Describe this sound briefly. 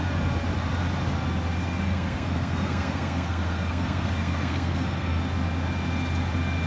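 Liebherr 984 hydraulic mining excavator's diesel engine and hydraulics running under load as it digs, swings and dumps into a truck.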